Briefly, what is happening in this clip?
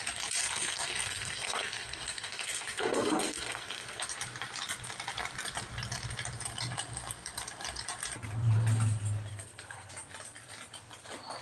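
Noodle-and-egg patty deep-frying in a pan of hot oil.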